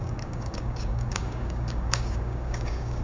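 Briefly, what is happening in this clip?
Fine-tip craft scissors snipping the edges of a cardstock ephemera card: a run of faint, irregular snips and clicks, trimming off parts that were not fully cut. A low steady hum lies underneath.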